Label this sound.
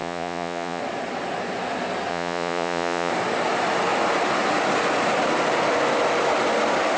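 truck engine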